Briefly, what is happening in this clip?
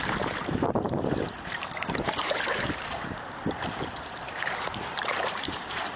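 Paddle strokes splashing in the water, with irregular knocks against the hull of a small poke boat.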